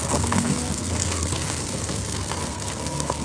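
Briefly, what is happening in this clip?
Vegetable soup boiling in a heat-resistant glass pot.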